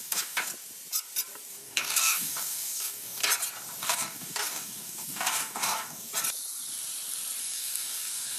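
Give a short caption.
Chicken pieces sizzling on the flat top of a LoCo Smart Temp griddle, a steady frying hiss.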